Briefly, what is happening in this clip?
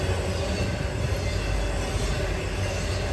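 Intermodal freight train cars (double-stack container cars and trailer flat cars) rolling past: steel wheels on the rails in a steady rumble, with thin squealing tones from the wheels over it.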